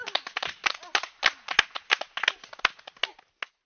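Rapid, irregular hand claps, several a second, as a few people clap, with faint voices under them. The clapping breaks off into silence shortly before the end.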